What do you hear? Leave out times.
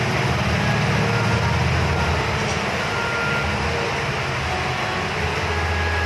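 A pen writing on paper as letters are traced, over a steady low rumble of background noise.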